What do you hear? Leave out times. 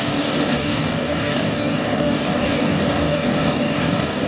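A John Deere 5830 self-propelled forage harvester chopping corn under load, its 619-cubic-inch six-cylinder diesel and cutterhead running steadily, mixed with the tractor pulling the silage wagon alongside.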